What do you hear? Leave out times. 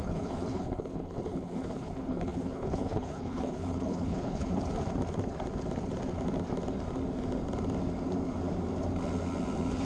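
Mountain bike riding a dirt singletrack: tyres rumbling on the trail under a steady rush of wind over the bike-mounted camera's microphone.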